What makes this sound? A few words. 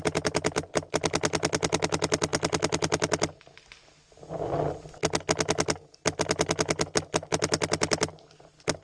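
paintball gun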